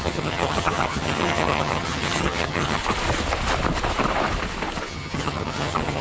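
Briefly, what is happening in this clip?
Mountain bike ridden over a rain-soaked dirt trail: wind buffets the microphone with a steady low rumble. Tyre noise on wet ground runs under frequent knocks and rattles from the bike going over bumps.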